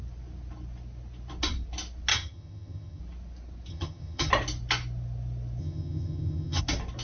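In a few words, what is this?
ceiling fan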